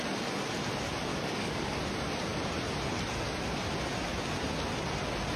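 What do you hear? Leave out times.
Heavy rain and floodwater rushing down a street in a torrent: a loud, steady noise of water.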